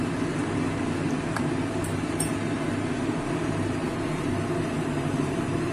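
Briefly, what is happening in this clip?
Steady, even background hum and rush, like a kitchen fan or gas burner running, with a few faint clicks of utensils.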